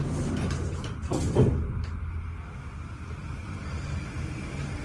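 Thyssenkrupp hydraulic elevator car closed up at the top floor and setting off downward: a brief clunk about one and a half seconds in, over a steady low hum of the car.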